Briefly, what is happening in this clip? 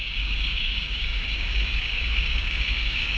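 Steady rush of wind over a car-roof-mounted camera's microphone as the car drives, with a low rumble of the car's tyres on the snow-packed road underneath.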